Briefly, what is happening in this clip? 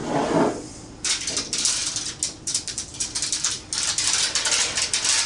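Aluminium foil being folded and creased by hand into a small packet, a dense, rapid crinkling crackle.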